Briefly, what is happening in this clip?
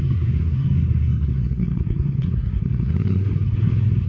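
Side-by-side UTV engine working on a steep dirt hill climb.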